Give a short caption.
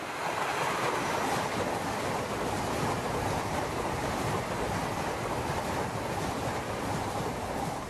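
A Class 800 Azuma bi-mode train runs past on diesel power.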